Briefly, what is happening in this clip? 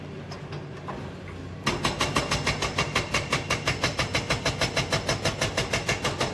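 Excavator's hydraulic rock breaker hammering rock in rapid, even blows.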